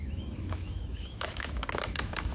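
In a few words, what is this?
plastic bag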